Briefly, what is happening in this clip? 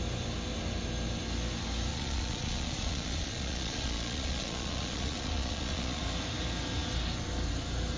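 Supermarket refrigeration compressor rack running in its machine room: a steady, loud mechanical drone with a low rumble and a few constant hums on top.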